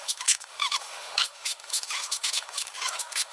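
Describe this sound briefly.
Plastic bubble wrap crinkling and crackling under handling, with packing tape pulled from a hand tape dispenser in short squeaky screeches.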